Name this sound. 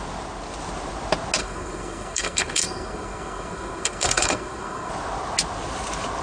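air rifle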